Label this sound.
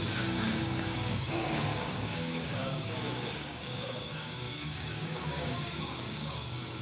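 tattoo machine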